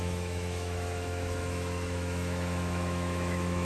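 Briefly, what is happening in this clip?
Motorboat engine running steadily at cruising speed, a constant low drone, with the rush of the hull through the water.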